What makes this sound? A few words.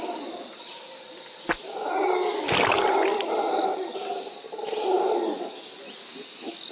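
roar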